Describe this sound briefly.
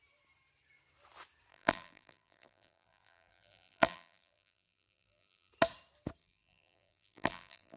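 Axe chopping into a log to hollow out a wooden mortar.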